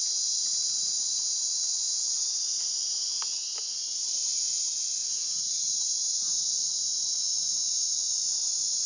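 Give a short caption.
A steady, high-pitched chorus of insects that runs unbroken, with a few faint clicks.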